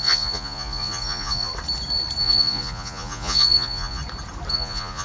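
Young rams chewing fallen pears, a run of crisp crunching clicks. A thin high-pitched tone comes and goes behind it.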